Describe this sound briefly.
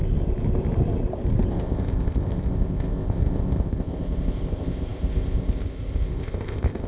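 Cyclocross bike ridden fast over rough grass, heard through a handlebar-mounted camera: a steady rumble from the knobby tyres and frame on the turf, with frequent sharp clicks and rattling knocks as the bike bounces over the ground.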